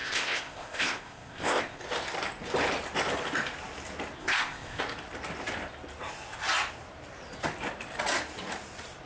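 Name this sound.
trowel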